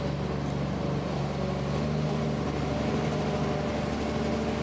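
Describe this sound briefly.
Diesel engine of a heavily loaded lorry running at a steady, unchanging pitch as the lorry comes slowly closer, getting slightly louder.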